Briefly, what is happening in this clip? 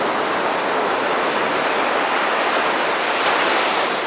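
Surf.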